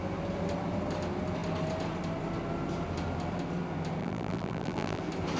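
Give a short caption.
Iveco Crealis bus running with a steady low drone.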